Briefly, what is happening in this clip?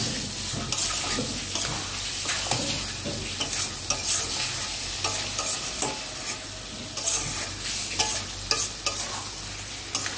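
Fried potato and pointed gourd pieces sizzling in spice paste in a metal kadai, turned over and over with a spatula that scrapes and clicks against the pan in irregular strokes over a steady hiss. This is the vegetables being sautéed (kosha) in the masala.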